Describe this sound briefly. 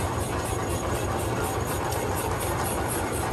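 Russell steam traction engine driving past close by, running with a steady, fast beat of exhaust chuffs and the clatter of its iron-wheeled running gear.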